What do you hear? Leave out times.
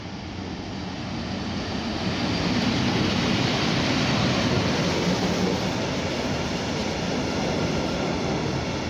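EU07 electric locomotive hauling a container freight train through a station without stopping.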